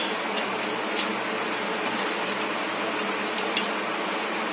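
Steady rushing of a gas stove burner under a pan of boiling soup, with a few light clicks of a wire-mesh skimmer touching the steel pan.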